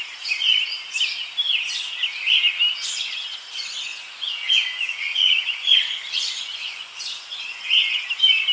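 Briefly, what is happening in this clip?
Small birds chirping and singing, a steady run of short high calls one after another.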